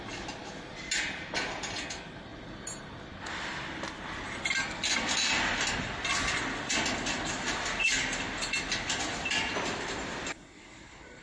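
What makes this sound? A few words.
steel tubing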